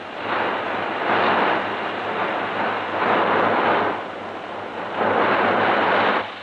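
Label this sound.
noise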